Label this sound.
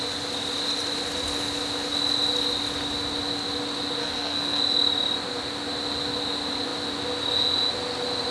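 insects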